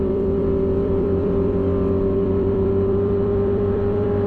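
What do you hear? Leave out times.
Sport motorcycle engine heard from the rider's seat with wind rumble.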